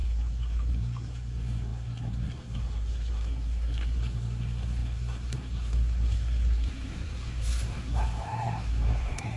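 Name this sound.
footsteps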